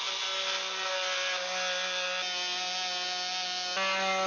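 Oscillating multi-tool running with a steady buzzing whine as it cuts through the plastic case of a lithium iron phosphate battery. It gets a little louder about four seconds in.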